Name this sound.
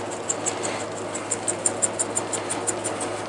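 spice shaker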